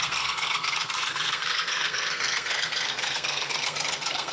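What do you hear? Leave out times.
Recorded diesel switcher engine sound from a LokSound V5 Nano decoder, played through a tiny sugar-cube speaker in an N scale Baldwin VO-1000 running along the track, mixed with the clatter of the model's wheels and drive.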